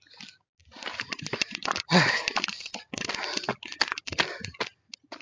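A man breathing hard and panting from the exertion of climbing a steep hill, in irregular rushes of breath with sighing gasps and one short voiced groan about two seconds in.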